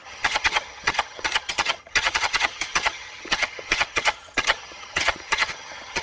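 Irregular, rapid mechanical clicking and clattering, like a typewriter, from the overheated wish machine as it breaks down.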